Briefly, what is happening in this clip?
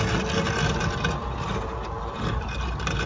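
Husqvarna Automower robotic lawn mower running steadily across grass, a quiet whir with a faint steady hum from its motors and cutting disc.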